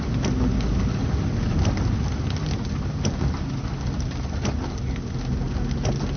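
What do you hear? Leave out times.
Heavy rain striking the roof and windshield of a moving vehicle, heard from inside the cabin as many separate sharp drop hits over a steady low rumble of engine and tyres on the wet road.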